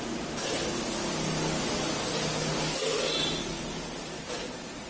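A motor running steadily, with a sharp click about half a second in and a louder one about three seconds in.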